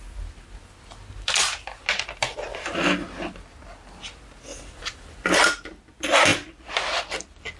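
A coil of multi-core electrical cable handled and shifted on a wooden desk: a series of separate rustles and scrapes, the loudest about a quarter of the way in and again near three-quarters of the way through.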